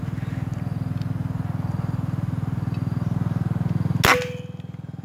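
A single sharp shot from a scoped air rifle about four seconds in, with a brief ring after it, over a steady low hum.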